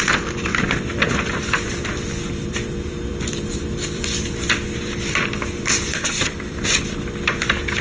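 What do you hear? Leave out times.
Newspaper pages being turned and smoothed flat by hand: irregular sharp rustles and crackles of the paper, coming in short clusters with quieter gaps between.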